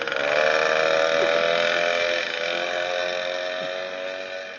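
Small moped engine buzzing at high revs as the bike pulls away. Its note holds fairly steady, sagging a little, and fades over the last couple of seconds as the moped rides off. Blue exhaust smoke marks it as a two-stroke.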